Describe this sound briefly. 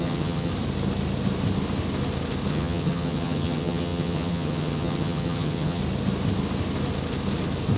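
Heavy tropical downpour, a dense steady rush of rain, heard from inside a moving car, with the car's steady low hum underneath.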